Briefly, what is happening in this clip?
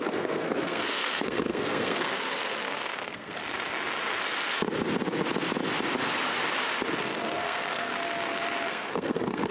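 Large fireworks display: a continuous barrage of crackling and popping shell bursts.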